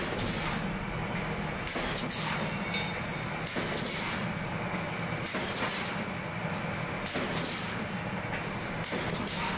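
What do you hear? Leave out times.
Automatic vertical pouch packing machine running.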